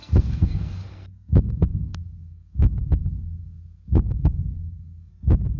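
Deep double thumps like a heartbeat, repeating about every second and a quarter over a steady low hum.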